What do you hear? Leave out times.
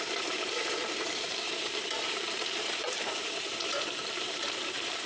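Spaghetti and sauce sizzling in a metal pot on a hot plate as the pasta is stirred through, a steady frying hiss.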